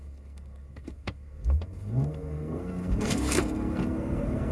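BMW E36 328is's 2.8-litre straight-six idles, then is launched hard from a standstill about one and a half seconds in, the revs climbing quickly. A short rushing noise comes about three seconds in, and then the engine pulls on with rising pitch.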